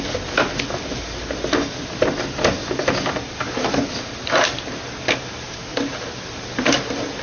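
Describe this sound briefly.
Irregular light clicks and ticks of an oval head key, turned by a hand hex driver, working an oval head screw out of the plastic rear panel of a Jura ENA espresso machine.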